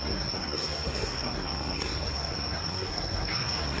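Crickets trilling steadily, heard as one high unbroken tone over a low room rumble.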